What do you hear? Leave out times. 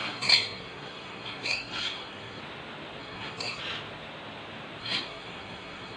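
Pet parrots squawking: about nine short, shrill calls at irregular intervals.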